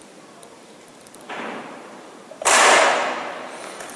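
A building's entrance door latch opening with a loud, sharp clack about two-thirds of the way in, echoing away over about a second, after a softer brief shuffle just before it.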